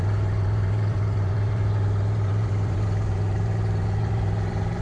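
Engine of a twin-turbo Ford F-100 running steadily at an even pitch, heard loud from inside the cab.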